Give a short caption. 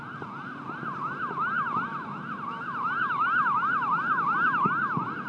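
Emergency vehicle siren in a fast yelp.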